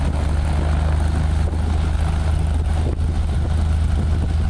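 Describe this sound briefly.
Single-engine propeller plane, a 1997 Maule, running at low taxi power on the grass.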